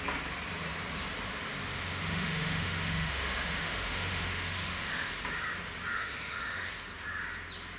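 Outdoor background sound: a steady low rumble and hiss, with a bird giving short, high, falling chirps every second or two.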